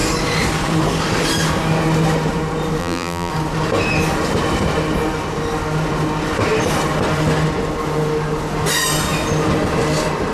Sound effects > Vehicles
Train Passing Over Bridge
A train passes over a bridge. Captured from below.
bridge, railcar, railroad, railway, train, viaduct